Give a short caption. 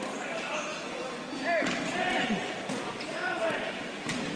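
Dodgeballs bouncing and hitting a gym's hardwood floor, a few sharp knocks.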